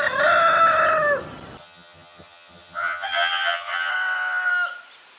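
A rooster crowing twice: one crow already under way at the start and ending about one and a half seconds in, and another from about three seconds in to about five. A steady high hiss sets in about two seconds in.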